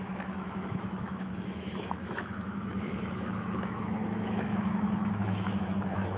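A car engine idling steadily: an even, low hum.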